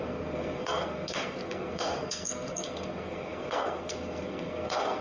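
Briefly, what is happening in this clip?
Helgoland flint being knapped.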